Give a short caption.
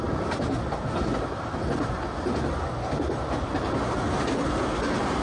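A 15-inch gauge Bure Valley Railway steam-hauled train running, heard from aboard a carriage: steady running noise with a constant run of small wheel clicks on the track.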